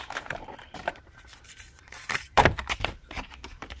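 Rustling and bumping of packaging as a hand rummages inside a cardboard box, loudest about two and a half seconds in.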